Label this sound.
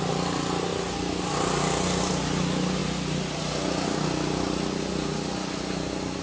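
vehicle engine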